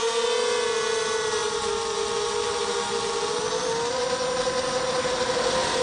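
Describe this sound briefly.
Brushless motors and propellers of a ZMR250 racing quadcopter, heard up close from its onboard camera: a steady buzzing whine whose pitch wavers and briefly splits into two tones several times as the throttle and attitude change in flight.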